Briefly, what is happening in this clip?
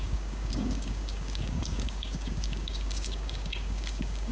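Hedgehog chewing and smacking its food: faint, irregular small clicks and crunches.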